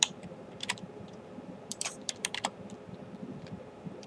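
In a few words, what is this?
computer keyboard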